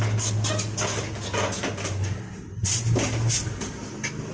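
Whiteboard duster wiping marker off a whiteboard: faint, irregular rubbing strokes, one after another.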